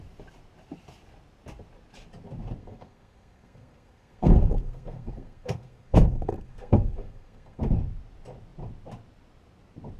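Thuds and knocks inside a bare cargo van as a person gets up and moves about in it, with a run of loud heavy bumps about four to seven and a half seconds in.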